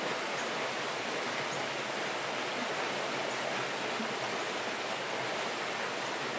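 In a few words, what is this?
stream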